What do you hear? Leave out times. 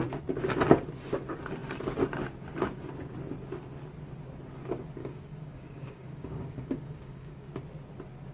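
Hands handling a Louis Vuitton Speedy 25 canvas handbag: its top zipper is pulled open.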